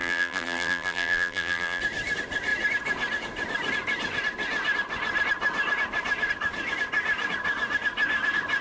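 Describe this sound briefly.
Narrow-gauge 2-6-2T steam locomotive working hard up a long, steep grade, heard from an open carriage window: a continuous run of rapid exhaust beats and train noise, with a steady high-pitched whine throughout.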